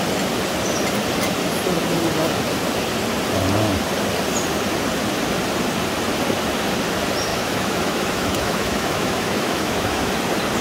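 Small forest creek running: a steady, even rush of water, with a few faint high chirps.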